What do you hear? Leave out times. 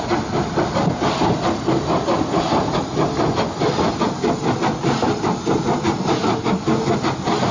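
Bulleid Pacific steam locomotive working hard past at speed, its rapid exhaust beats mixed with loud steam hissing from the cylinders.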